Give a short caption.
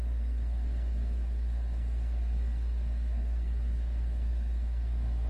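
Subaru Impreza's flat-four boxer engine idling through an STI performance muffler, heard at the quad tailpipes: a steady, deep exhaust rumble that holds an even level.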